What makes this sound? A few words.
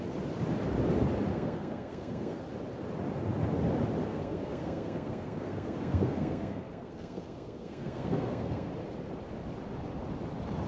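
wind and waves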